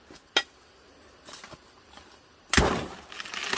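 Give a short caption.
Leaves and undergrowth rustling, with footsteps and twigs snapping, as someone pushes through ferns and brush.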